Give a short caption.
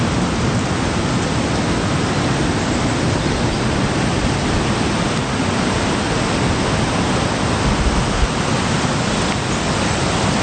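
Steady rushing of whitewater in a rocky creek, an even roar with no break.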